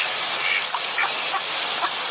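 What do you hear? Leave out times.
Steady splashing and trickling of water, full of small clicks and drips.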